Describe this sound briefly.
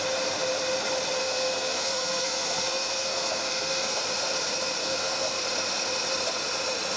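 Turret milling machine with a variable-speed head, its spindle motor and drive running: a steady mechanical whine with one strong held mid-pitched tone that holds without change.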